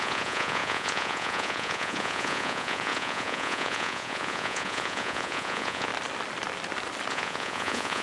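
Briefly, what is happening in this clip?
Heavy rain falling steadily, a dense even hiss.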